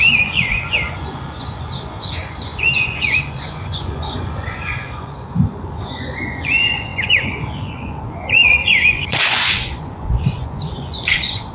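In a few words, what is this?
air rifle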